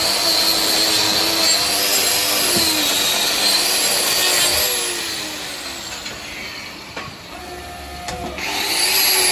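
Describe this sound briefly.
Electric angle grinder with a hoof-trimming disc cutting into a cow's hoof, its pitch sagging and recovering as the disc bites.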